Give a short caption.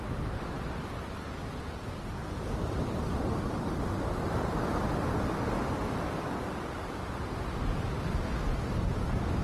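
Rough storm surf breaking and washing with wind.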